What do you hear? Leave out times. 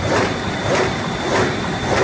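GUR-iS PSR-900 polyethylene bag-making machine running.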